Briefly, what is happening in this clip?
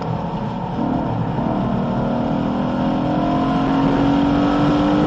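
BMW E92 M3's V8 engine heard from inside the car under hard acceleration, its pitch rising steadily down the straight.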